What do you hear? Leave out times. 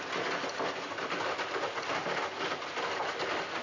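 Bosch Serie 6 WAQ283S1GB front-loading washing machine running mid-wash: a steady motor hum.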